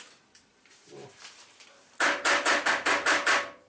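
Rapid knocking on a hard surface: about nine sharp knocks in a second and a half, roughly six a second, with a faint ring under them.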